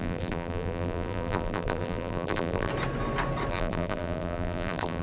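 Cable being pulled and worked through a checkout conveyor's frame: scattered light clicks and rubbing over a steady low hum, with one sharper click about four and a half seconds in.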